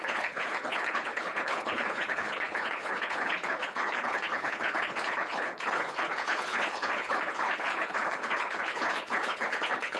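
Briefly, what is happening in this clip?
An audience applauding: a dense, steady round of clapping that starts suddenly and goes on without a break.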